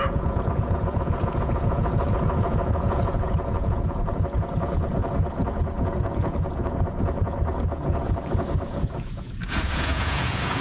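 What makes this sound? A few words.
boat engine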